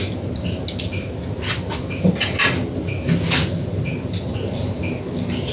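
A small kitchen knife clicking and scraping on a wooden cutting board as ripe bananas are peeled and cut: a few sharp clicks, the loudest a little under two and a half seconds in. Behind it, a faint high tick repeats about twice a second.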